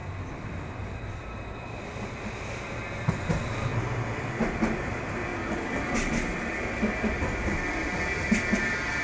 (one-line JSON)
{"title": "Smithfield, Dublin, Ireland", "date": "2011-07-18 12:03:00", "description": "A public square in Dublin, Smithfield, that is supposed to be a quiet space, but is constantly under construction. Teenagers from the are that I have worked with have no memory of this square without the sounds of construction.", "latitude": "53.35", "longitude": "-6.27", "altitude": "21", "timezone": "Europe/Dublin"}